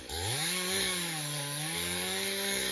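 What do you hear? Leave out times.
Two-stroke chainsaw cutting timber at high revs, its engine note sagging and recovering as the chain loads up in the cut.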